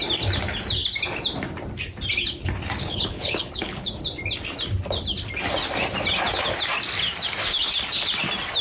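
A brood of five-day-old baby chicks peeping continuously: many short, high, falling cheeps overlapping one another.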